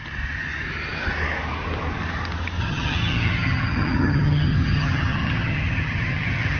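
Kawasaki Z400's 399 cc parallel-twin engine idling steadily, growing louder about three and a half seconds in.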